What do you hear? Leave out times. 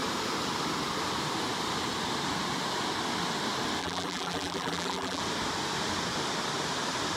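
Waterfall pouring into a rock pool: a steady rush of falling water.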